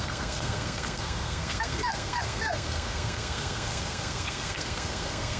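A four-week-old pointer puppy giving four short, high whimpers in quick succession about one and a half seconds in, each dropping in pitch, over a steady low rumble.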